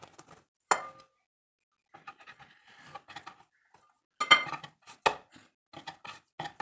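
Scattered light knocks and taps of dough being divided and handled on a wooden board, with a sharper knock about a second in and a cluster of louder ones around four and a half seconds in.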